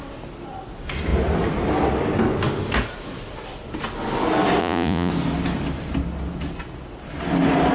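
Wardrobe drawers with glass fronts being pushed shut and pulled open on their runners: a few stretches of rolling slide, each ending in a soft knock.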